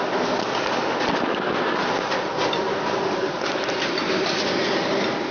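Handling noise from a phone camera: rubbing and repeated knocks of the microphone against clothing, over the steady running noise of a city bus.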